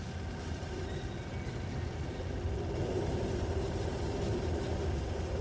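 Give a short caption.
A loud, steady rumbling roar, dense and engine-like, that starts abruptly.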